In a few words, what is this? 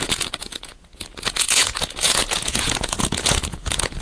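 plastic bag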